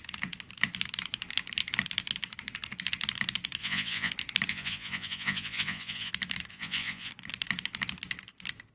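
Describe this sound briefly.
Fast touch-typing on a KBDFans Tiger Lite mechanical keyboard, an unfoamed plastic-case board with lubed and filmed Alpaca V2 linear switches and GMK ABS keycaps. It is a steady stream of keystrokes at about 115 words a minute.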